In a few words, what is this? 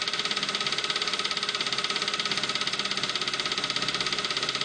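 car engine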